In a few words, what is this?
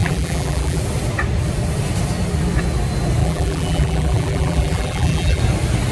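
factory machinery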